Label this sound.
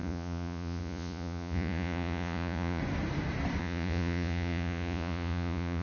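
traffic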